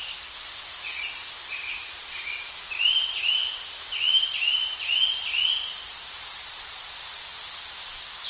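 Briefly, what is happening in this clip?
A songbird singing short phrases, each a quick run of two to five repeated high notes, with brief pauses between phrases. Underneath is a steady hiss of distant road traffic.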